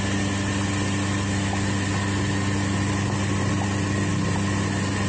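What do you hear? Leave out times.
Steady machine hum with a hiss, like a fan or kitchen appliance running, and a few faint soft pops from the thickened lomi soup simmering in the wok.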